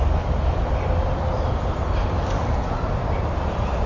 State Highway 17, Silverdale, Auckland, New Zealand
A short recording of the ambient sounds by the road.